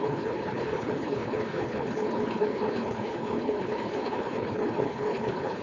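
Aldi Midi sewing machine's motor running steadily at full speed with the foot pedal pressed flat, spinning the bobbin winder to fill a bobbin with thread. A steady, a little noisy hum that does not change.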